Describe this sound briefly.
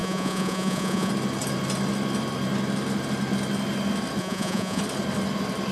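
Volvo B7TL double-decker bus on the move, heard from the lower saloon.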